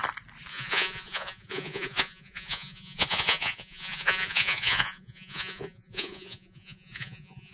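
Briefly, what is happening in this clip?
Thin, dry soap plates being bent and snapped by hand.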